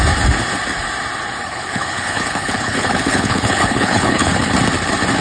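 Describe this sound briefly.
TNT Global Lights firework fountain burning: a steady rushing hiss from its spray of sparks and flame.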